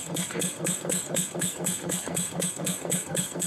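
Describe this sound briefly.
Wig-Wag model steam engine running on compressed air, an even, rapid beat of exhaust puffs and mechanical clicking.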